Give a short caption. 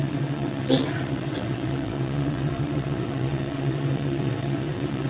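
A steady low mechanical hum.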